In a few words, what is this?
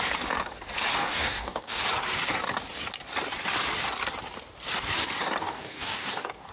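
berry picker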